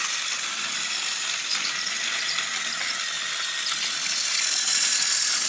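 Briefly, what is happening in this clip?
Battery-powered toy trains running on plastic track: the steady whir and rattle of their small motors and gears.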